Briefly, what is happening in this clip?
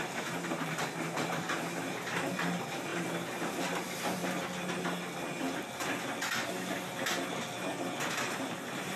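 Genie garage door opener running, its motor humming steadily under rattling clicks as it raises the door.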